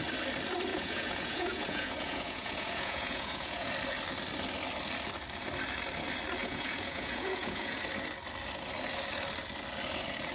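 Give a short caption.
Clockwork motor of a 1950s Disney wind-up Cinderella and Prince dancing toy running, a steady mechanical whirring rattle as the figures turn.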